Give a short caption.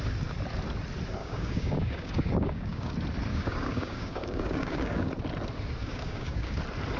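Wind buffeting a handlebar-mounted action camera's microphone as a mountain bike descends a dirt trail at speed. Under it run the tyres' rumble on the dirt and frequent knocks and rattles of the bike over bumps.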